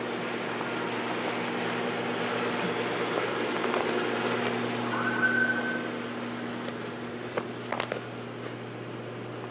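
A steady low mechanical hum, like an engine or machine running, louder in the first half. A brief high tone comes about five seconds in, and a few sharp clicks about seven and a half seconds in.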